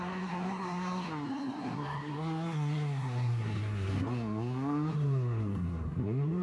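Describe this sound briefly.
Classic Lada saloon rally cars' four-cylinder engines revving hard, the pitch climbing and dropping again and again with each gear change and lift-off, with tyres skidding and scrabbling on dusty asphalt.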